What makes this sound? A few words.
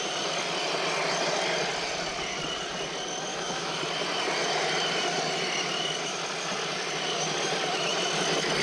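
drone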